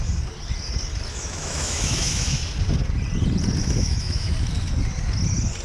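Wind buffeting the microphone, over the high whine of 1/8-scale on-road RC car engines circling the track, their pitch rising and falling as they accelerate and brake.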